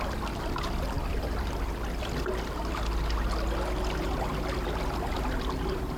Vilkija, Lithuania, at a ferry